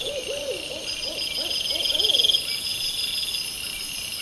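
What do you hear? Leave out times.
Night-time chorus of calling animals.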